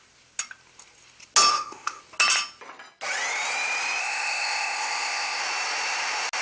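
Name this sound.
band saw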